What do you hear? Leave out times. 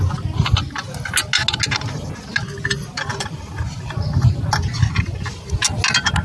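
Scattered metallic clicks and ticks of bolts being threaded in by hand around a clutch pressure plate on the flywheel, over a low rumble.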